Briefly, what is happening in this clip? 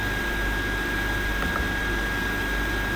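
Steady background noise, like a fan or air conditioner, with a constant thin high whine, and a few faint clicks.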